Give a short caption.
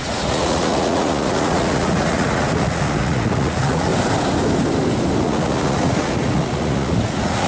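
Sea surf breaking on a sandy beach.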